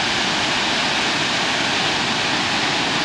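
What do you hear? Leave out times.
Steady rushing of a tall waterfall plunging down a canyon wall, an even hiss with no breaks or changes.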